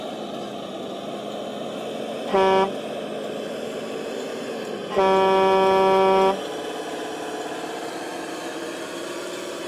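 Truck horn from an RC logging truck's sound module, sounding twice: a short toot about two seconds in, then a longer steady blast of about a second and a half. Under it, the module's steady diesel-engine running sound.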